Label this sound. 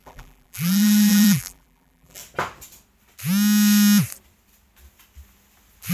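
buzzer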